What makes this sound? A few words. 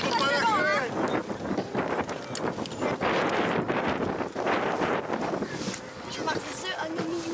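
voices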